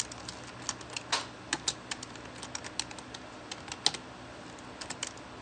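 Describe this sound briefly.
Computer keyboard typing: irregular, scattered keystrokes with a few louder single clacks, over a faint steady hum.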